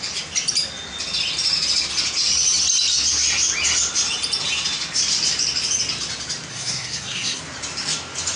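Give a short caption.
A flock of caged budgerigars and lovebirds chirping and chattering all at once: a dense, high-pitched twittering that swells and dips without pause.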